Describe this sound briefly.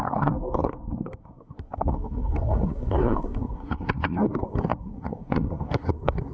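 Muffled underwater rumble of river current on a submerged camera, with many short clicks and knocks throughout.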